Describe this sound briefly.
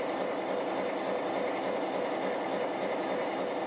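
A 3000-plus horsepower locomotive diesel engine running with its valve covers open, the valve train working in full view.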